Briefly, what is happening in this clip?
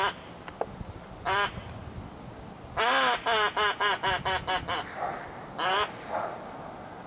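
Duck quacking.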